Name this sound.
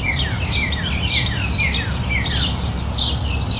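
songbird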